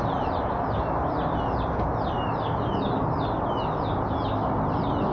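A small bird chirping, a quick, even run of short falling chirps at about four a second, over a steady background hiss.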